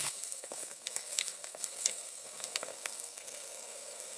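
Sliced onions and carrots frying in oil in a wok, sizzling steadily with scattered small crackling pops. A wooden spatula stirs them briefly at the start, and then the sizzle carries on more quietly.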